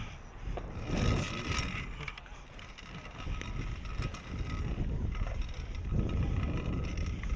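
Trikke's small wheels rolling over the concrete of a skatepark bowl, a steady rumble with wind buffeting the microphone. It swells louder at the start and again about a second in.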